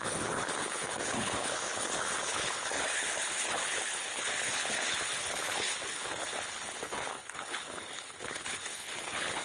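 Dry play sand pouring from its plastic bag into a metal cooking pot already part-filled with sand: a continuous grainy hiss full of small crackles, with the bag crinkling. It tapers off over the last few seconds.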